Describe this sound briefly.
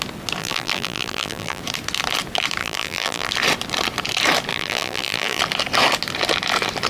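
Foil wrapper of a Metal Universe hockey card pack crinkling and tearing as it is pulled open by hand.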